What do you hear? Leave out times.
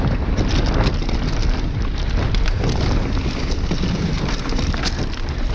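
Mountain bike ridden fast on dirt singletrack: tyres running over packed dirt and stones, with frequent clicks and rattles from the bike, under wind buffeting the helmet or handlebar camera's microphone.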